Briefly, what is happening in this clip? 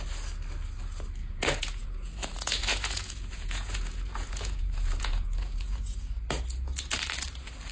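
Pink gym chalk blocks squeezed and snapped by hand, crumbling into chunks and powder: a steady dry crunching broken by irregular sharp cracks as pieces break off.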